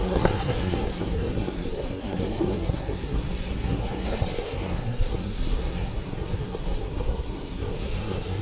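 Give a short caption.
SpaceX Starship prototype's Raptor rocket engines firing during ascent, heard from the ground as a steady rumble with crackle, now on two engines after a planned shutdown of the third.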